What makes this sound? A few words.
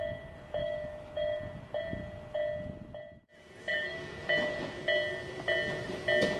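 level crossing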